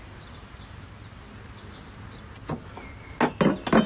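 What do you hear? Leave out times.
A kitchen cleaver chopping on a board.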